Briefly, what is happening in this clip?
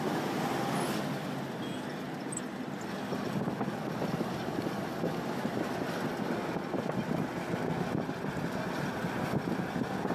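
Car driving along a road, its engine and road noise heard from inside the cabin.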